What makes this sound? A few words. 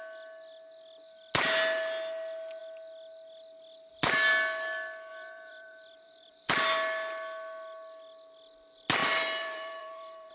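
revolver shots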